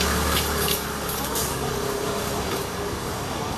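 Low steady rumble of motor traffic, loudest at first and then easing as a vehicle goes by. A few light clicks come through about a second in, from the steel spokes being threaded into the bicycle hub.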